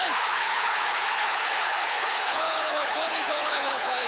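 Football stadium crowd cheering a goal, a dense steady wall of voices, with long drawn-out shouts standing out above it at the start and again in the last second and a half.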